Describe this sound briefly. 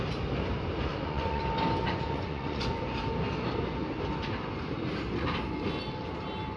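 Container freight train's wagons rolling past at close range, wheels clattering over the rail joints. The rumble eases off after the brake van goes by and the train pulls away.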